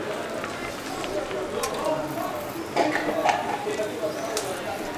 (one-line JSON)
{"title": "Asher St, Acre, Israel - Alley in Acre", "date": "2018-05-03 11:25:00", "description": "Alley, Horse, Tourist, Hebrew, Arabic, English, birds", "latitude": "32.92", "longitude": "35.07", "altitude": "9", "timezone": "Asia/Jerusalem"}